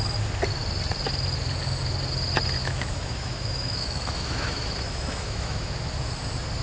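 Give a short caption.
Insects trilling in a steady chorus: a high buzz that pulses on and off.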